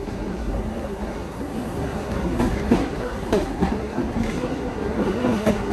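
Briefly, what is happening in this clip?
New York City subway N train running on the rails.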